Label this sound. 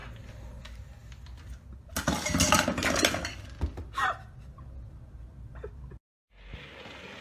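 food bowl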